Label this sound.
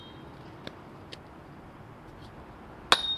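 hammer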